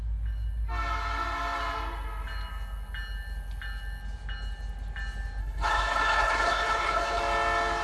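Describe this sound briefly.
Diesel locomotive's air horn sounding for a grade crossing.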